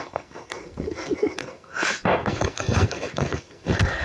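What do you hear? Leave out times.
Domestic cat meowing.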